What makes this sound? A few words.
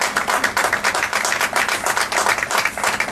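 applause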